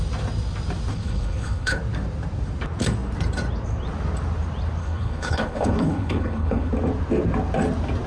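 Short piece of EMT metal conduit being handled and pushed into a conduit box hub: scattered metallic knocks and scrapes, the loudest a sharp knock about two and a half seconds in, then a cluster of rattling knocks in the second half, over a steady low rumble.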